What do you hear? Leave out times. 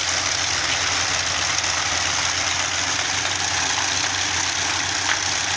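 Two Rolls-Royce turboprop engines running together on their test trailers, turning their propellers, loud and steady with a high turbine whine over a low drone.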